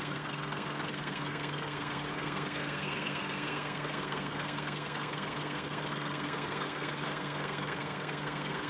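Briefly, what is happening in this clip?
Heritage diesel multiple unit on the move, heard from an open carriage window: diesel engine running, with rail and wind noise.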